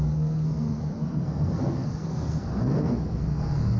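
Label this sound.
jet ski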